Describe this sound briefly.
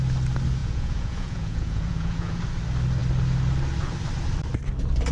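Ford 6.4 Power Stroke V8 turbo-diesel running steadily at low trail speed, heard from inside the cab, with tyre and rolling noise over the muddy track.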